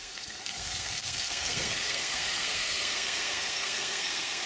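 Cold water poured onto a still-hot volcanic bomb, hissing steadily as it flashes to steam on the rock, a sign of how much heat is still held inside it. The hiss swells about a second in and then holds.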